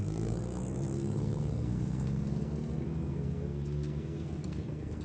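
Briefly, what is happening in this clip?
Racing sidecar outfits' engines running at low revs as the outfits pass, the pitch wavering up and down.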